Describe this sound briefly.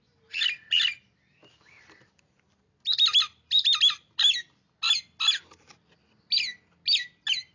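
Caged common myna calling: short runs of two to six rapid, harsh chattering notes, repeated over and over with brief pauses between them.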